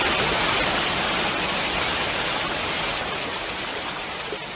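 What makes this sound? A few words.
running water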